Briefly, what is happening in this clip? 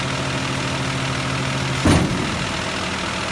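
Peterbilt 320 garbage truck's diesel engine idling steadily, with a low hum coming in for two long stretches.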